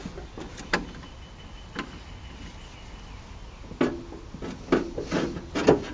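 A few separate knocks and clunks of things being handled, spaced out at first and coming closer together in the last couple of seconds, with a faint steady high tone in the middle.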